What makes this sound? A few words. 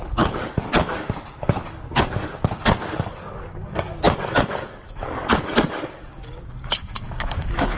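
pistol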